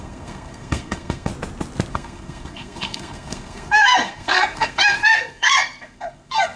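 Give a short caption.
Papillon puppy barking: about six bursts of several quick, high-pitched yips each.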